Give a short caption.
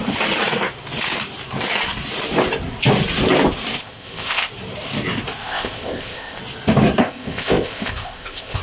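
Cardboard box flaps and a styrofoam shell rubbing, scraping and knocking as an egg incubator is slid out of its packaging, in irregular handling noises. A chicken calls in the background.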